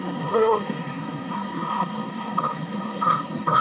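Geese honking: about five short calls, the loudest about half a second in and two close together near the end.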